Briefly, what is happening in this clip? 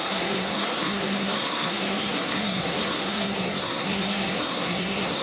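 Festool Rotex RO-125 sander running steadily in rotary disc mode, with 80-grit paper on the hard pad grinding down rough-sawn purpleheart. A dust extractor draws through the hose at full suction. Together they make a steady motor hum with a high whine over the rasp of the abrasive.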